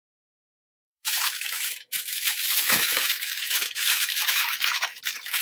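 Aluminum foil crinkling and crackling as hands fold and press it around sweet potatoes, starting about a second in after dead silence, with a brief pause shortly after.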